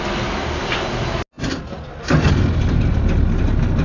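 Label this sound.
boat engine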